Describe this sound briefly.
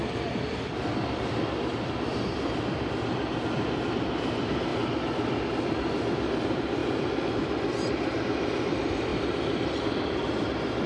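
Scale RC Mercedes-Benz Actros SLT heavy-haulage truck driving slowly under load, giving a steady mechanical drone.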